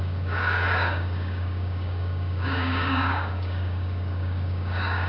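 A woman breathing hard during exercise, a forceful breath about every two seconds, over a steady low electrical hum.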